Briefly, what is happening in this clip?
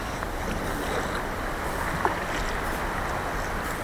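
Kayak paddle strokes splashing in the sea and water washing along the hull of a Feelfree Moken 10 Angler kayak, over a steady rush of wind and water. A few sharp knocks stand out.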